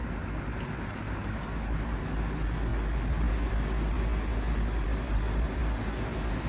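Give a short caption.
City street traffic noise: a steady mix of cars and engines with a deep rumble underneath.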